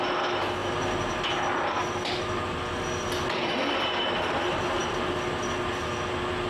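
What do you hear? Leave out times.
Geared-head engine lathe starting up and running, set up to single-point cut a 3/8-24 thread.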